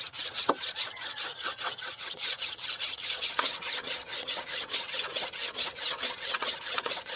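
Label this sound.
knife sharpening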